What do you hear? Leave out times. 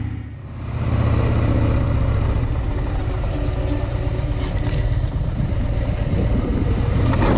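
Harley-Davidson V-twin motorcycle engine running steadily under way, with wind and road noise.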